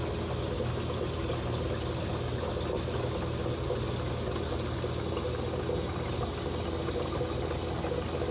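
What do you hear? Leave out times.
Aquarium water circulation: a steady low pump hum under continuously trickling, pouring water.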